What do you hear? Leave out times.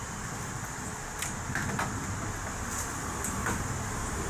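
Plastic clicks and snaps as the control panel of an IFB Elite front-load washing machine is pried loose from its clips.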